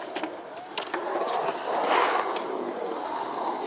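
Skateboard wheels rolling on concrete, a rushing sound that swells about two seconds in and then eases, with a few sharp clicks from the board.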